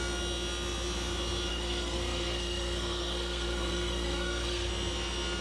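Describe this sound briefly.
Table saw ripping cedar strips, its motor and blade running steadily together with a shop dust collector.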